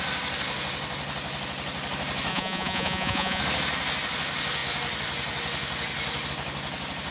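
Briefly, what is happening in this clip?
Sawmill band saw running steadily while its blade cuts a large log lengthwise, a high whine coming and going several times as the log is fed through.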